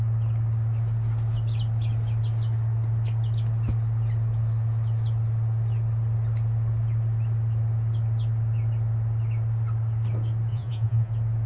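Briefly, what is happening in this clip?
Seven-week-old chicks peeping, with many short high chirps scattered throughout. Under them run a steady low hum, the loudest sound, and a constant high whine.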